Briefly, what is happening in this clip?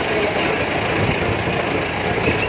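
Massey Ferguson 375 tractor's four-cylinder diesel engine running steadily under way as the tractor drives over rough ploughed ground, with a few brief knocks.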